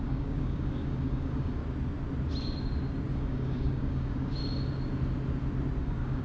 stereo okm aufnahme morgens, lüftung und taubenflug
soundmap nrw: social ambiences/ listen to the people - in & outdoor nearfield recording